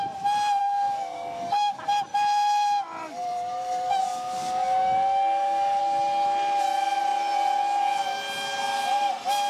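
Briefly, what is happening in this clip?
A chorus of steam whistles from the saddle-tank locomotive Kilmersdon and the rally's steam engines, several pitches sounding at once in long overlapping blasts, greeting a passing steam-hauled train.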